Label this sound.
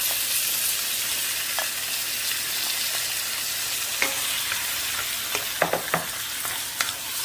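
frying food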